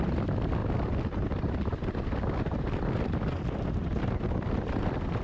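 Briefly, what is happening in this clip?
Wind rushing over the microphone on a 2019 Can-Am Ryker Rally three-wheeler cruising at highway speed, its Rotax 900 three-cylinder engine and road noise running underneath. Steady, with no changes.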